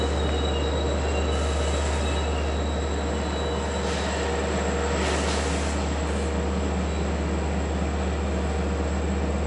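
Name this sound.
train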